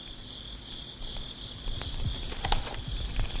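Crickets chirping steadily in a continuous high trill, with a few soft clicks and rustles, the loudest just under two and a half seconds in.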